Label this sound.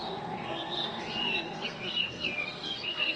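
bird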